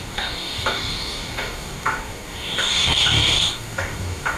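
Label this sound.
dog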